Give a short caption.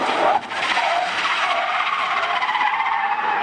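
A car drifting.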